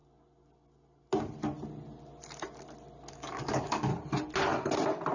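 A sudden clunk as the microwave door is opened, then a string of knocks and clatter, loudest near the end, as a glass bowl of beaten eggs falls off the top of the microwave onto the granite counter and spills, with the phone being jostled.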